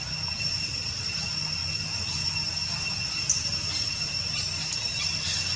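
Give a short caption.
Insects, crickets or cicadas, droning steadily in two high unbroken tones over a steady low rumble, with a few faint clicks.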